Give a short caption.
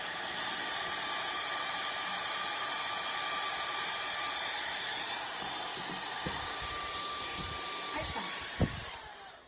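Handheld hair dryer running steadily, a rush of air with a steady whine over it, drying fresh acrylic paint on a tumbler.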